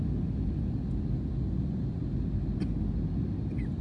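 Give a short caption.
Airliner cabin noise heard from a window seat in flight: the jet engines and rushing air give a steady, unbroken low rumble.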